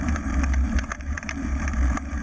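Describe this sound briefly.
Steady loud wind rush and low rumble on a camera mounted on an off-road ride over a bumpy grass track, with frequent small knocks and rattles from the ride jolting the mount.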